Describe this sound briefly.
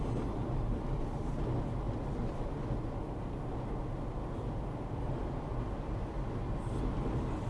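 Steady road and tyre noise with a low engine hum inside a Mazda CX-5's cabin cruising on an expressway, picked up by a dashcam microphone.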